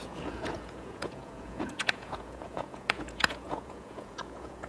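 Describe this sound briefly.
Close-up mouth sounds of eating: chewing.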